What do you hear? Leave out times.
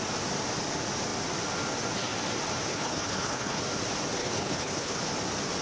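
Continuous loud foundry plant noise.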